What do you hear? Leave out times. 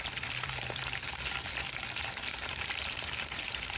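Fish deep-frying in hot grease: a dense, steady sizzle and crackle with many small pops, over a low steady hum.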